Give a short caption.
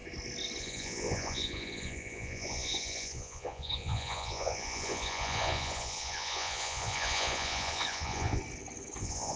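Dusk chorus of frogs and insects at a waterhole.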